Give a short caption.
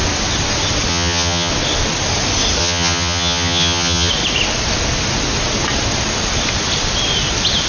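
Steady high-pitched insect chirring.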